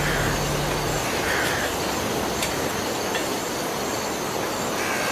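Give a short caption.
Crows cawing.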